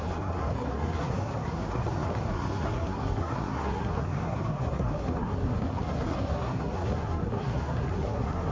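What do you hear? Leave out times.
Motorbike engine running steadily at cruising speed, with wind rushing over the action camera's microphone and tyre noise on the road.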